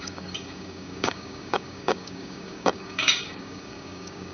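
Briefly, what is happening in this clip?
Scattered small metal clicks and taps as a screwdriver and fingers work the power cord's spade terminals off the terminal pins of a dry iron.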